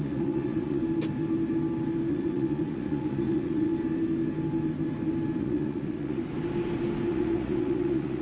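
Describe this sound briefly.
Steady cabin hum inside a Boeing 787-9 on the ground: a constant droning tone over a rushing air noise.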